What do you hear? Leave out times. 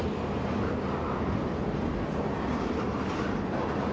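Loaded freight cars rolling past close by: a steady, loud rumble and rattle of steel wheels on the rails, with a few sharp clacks.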